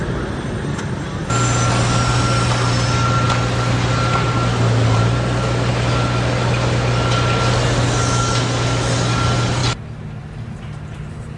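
A work vehicle's engine running at a steady hum while a high-pitched warning beeper sounds on and off; it starts abruptly about a second in and cuts off abruptly near the end. A quieter steady engine drone lies before and after it.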